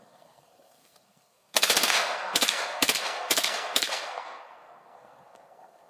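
G9 firearm firing on full auto: about one and a half seconds in, a rapid burst of shots, then four short bursts about half a second apart. The echo dies away after the last burst.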